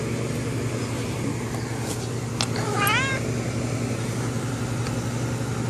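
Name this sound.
cat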